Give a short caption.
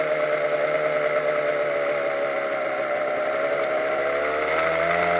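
Honda NSR150's two-stroke single-cylinder engine running while riding.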